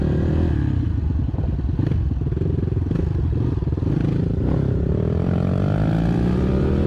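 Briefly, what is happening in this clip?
Kawasaki KLX150 trail bike's single-cylinder four-stroke engine pulling away on a dirt road. It revs up and eases off through the gears.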